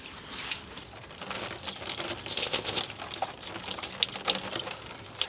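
Fresh water from a handheld deck shower spraying over a neoprene wetsuit and splashing onto the deck, with an irregular crackle of drops hitting.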